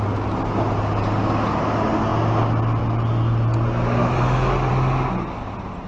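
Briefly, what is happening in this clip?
Continuous rushing of a swollen, muddy river in flood, under a steady low hum.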